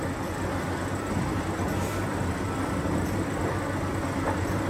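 Diesel engine of a Cat 6015B hydraulic mining excavator running steadily as the machine works, a low even hum.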